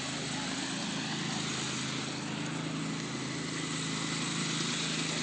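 A steady low mechanical drone, even in level throughout, with no clear start, stop or change.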